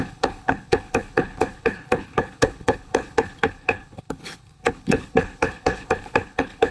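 Steel cleaver chopping soft red peppers on a thick wooden chopping block in quick, even strokes, about four a second, with a brief pause a little past halfway.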